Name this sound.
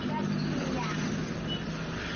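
vehicle engine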